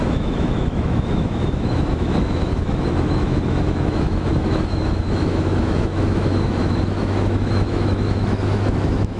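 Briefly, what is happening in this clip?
A 125cc Sinnis Outlaw motorcycle being ridden at a steady cruise, its engine note under a heavy rush of wind on the microphone.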